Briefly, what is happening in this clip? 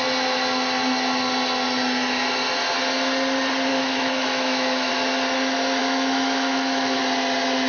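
Small wet/dry shop vac running steadily, sucking leftover water and mineral scale out of an ice machine's bin after an acid wash.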